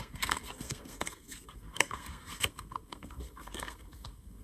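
Hands handling a small leather trifold wallet: light rustling of the leather flaps and plastic cards shifting in the card slots, with a few faint sharp clicks.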